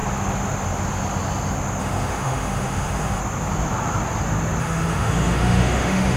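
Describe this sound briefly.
Pitching wedge striking a golf ball.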